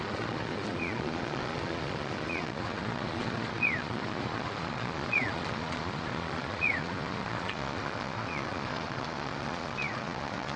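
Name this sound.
street ambience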